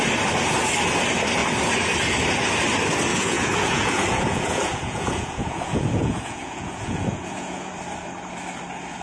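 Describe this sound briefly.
Tejas Express, an electric-locomotive-hauled passenger train, passing through at speed.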